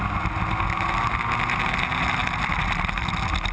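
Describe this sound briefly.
Racing kart engine running at high revs, heard onboard; its pitch slowly climbs and drops again as the kart accelerates and slows through the corners.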